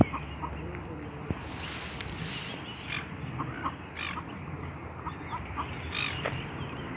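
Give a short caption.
Mallard ducklings peeping in many short, high, scattered calls.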